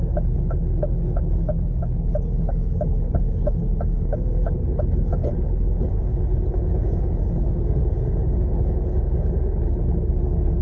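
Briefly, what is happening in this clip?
Scania R450 lorry's 13-litre straight-six diesel heard from inside the cab, running steadily at low speed as a low drone.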